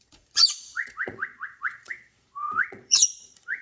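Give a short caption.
Rainbow lorikeet calling.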